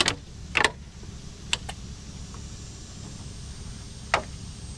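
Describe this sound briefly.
Magnetic mesh window screen being fitted over a van's door window.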